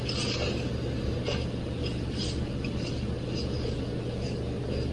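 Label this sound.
dishes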